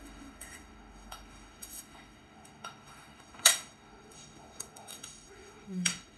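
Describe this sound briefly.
Metal spoon and fork clinking and scraping against a ceramic plate during eating.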